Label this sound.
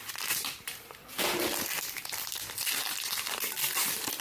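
booster pack wrapper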